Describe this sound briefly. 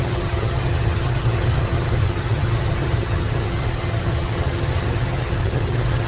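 ESCO PM III 1530 abrasive fast-wire CNC profile saw running steadily as it cuts a dense polyisocyanurate foam block: a constant low hum with a thin high whine over an even hiss.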